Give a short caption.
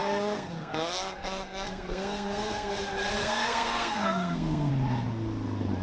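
Toyota Corolla KE70 drift car engine held high in the revs, dipping and surging again and again as it is driven sideways, with the tyres squealing and skidding throughout.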